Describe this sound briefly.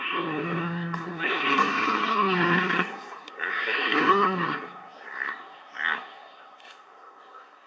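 Red deer stags roaring in the rut.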